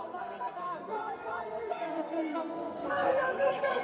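Several people talking at once in a large hall: indistinct crowd chatter that grows louder about three seconds in.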